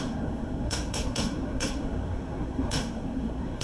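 A stylus tapping an interactive whiteboard's screen: about seven short, sharp taps spaced unevenly while an on-screen timer is set and started.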